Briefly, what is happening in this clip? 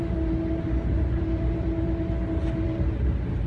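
Passenger train running, heard from inside the car: a steady low rumble of wheels on the track.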